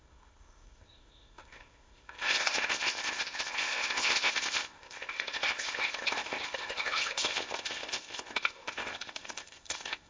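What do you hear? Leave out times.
Small rounded pebbles tipped from a bowl into a concrete pond basin, clattering in several long rushes of many stone-on-stone clicks.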